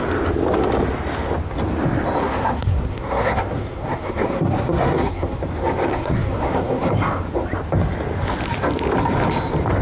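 Hands turning and working the ignition switch and its retaining ring in an old Chevrolet truck's dash: irregular small clicks, scrapes and rubbing of metal and plastic.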